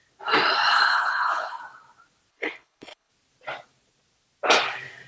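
A person's long, breathy, sigh-like exhale lasting about a second, followed by three short, soft sounds about a second apart.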